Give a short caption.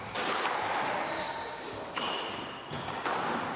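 Squash rally.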